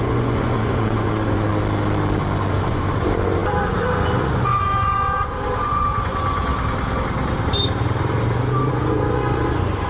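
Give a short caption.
Taro GP V3 motorcycle engine running with road noise as it rides in traffic.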